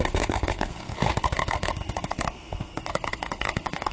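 Knockoff LEGO-style plastic building bricks handled close to a microphone: quick runs of small plastic clicks and clatter, in three bursts with short pauses between.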